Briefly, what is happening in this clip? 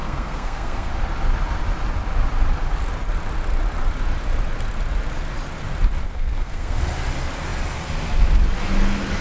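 Road traffic at a street intersection: vehicle engines running.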